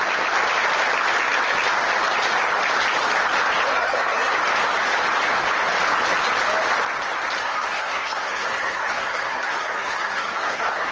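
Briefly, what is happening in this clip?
Audience applauding steadily.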